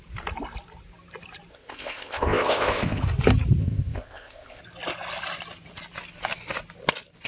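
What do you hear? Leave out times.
A large hooked carp thrashing at the water's surface as it is hauled to the bank on a line, making several bursts of splashing.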